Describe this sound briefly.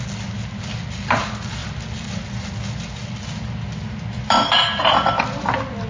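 A glass bowl and dish clink and knock against a stainless steel mixing bowl as salad ingredients are tipped in. There are a few separate strikes.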